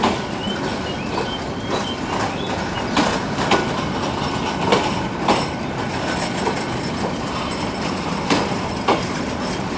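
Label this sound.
passenger train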